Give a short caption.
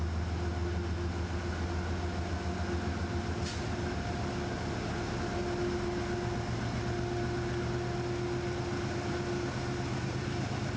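Metro-North GE P32AC-DM Genesis locomotive's V16 diesel engine running steadily as the train draws up at the platform.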